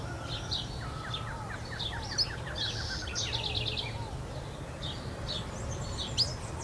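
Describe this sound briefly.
Several small songbirds chirping and giving rapid trills throughout.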